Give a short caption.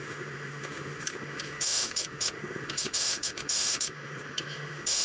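Repeated short bursts of compressed-air hiss from a pneumatic riveting tool setting aluminium rivets in an RV-10 rudder's counterbalance rib, with small clicks between bursts.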